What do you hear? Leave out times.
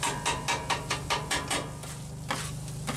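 A metal griddle scraper blade rapidly chopping lamb and peppers against a steel flat-top griddle.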